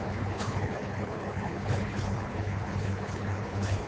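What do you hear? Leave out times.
Steady low machine hum, with faint light clicks every so often.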